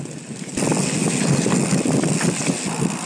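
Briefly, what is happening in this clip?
Mountain bike riding fast on a dry dirt trail: steady tyre and trail noise with wind on the mic, and frequent small rattles and knocks from the bike over bumps.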